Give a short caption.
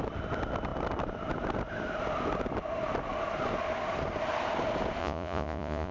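Honda motorcycle engine running while riding, with wind rumble on the microphone.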